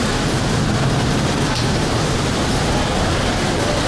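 Airport terminal ambience: a steady wash of noise with a low rumble, and one short sharp tick a little before the middle.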